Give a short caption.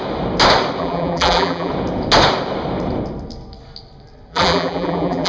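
Handgun fired in two quick strings inside a concrete-walled indoor range.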